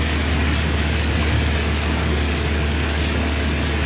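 Steady noise of a car driving on a rain-soaked highway, heard from inside the vehicle: a low drone of engine and tyres under an even hiss of rain and water spray.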